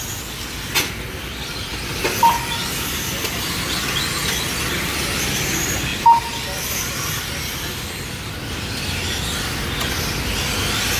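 Radio-controlled race trucks running around the track, a steady whirring hiss of motors and tyres, with three short high beeps spaced a few seconds apart.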